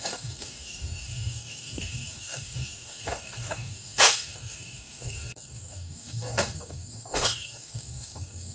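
Steady high-pitched insect buzz under the oil palms, broken by a few short, sharp knocks and cracks, the loudest about four seconds in.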